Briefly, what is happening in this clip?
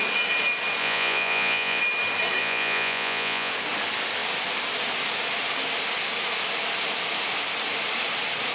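O gauge model trains running on three-rail metal track: a steady rolling rumble and hiss with faint motor whine that comes and goes.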